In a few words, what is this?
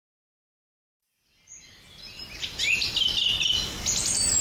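birds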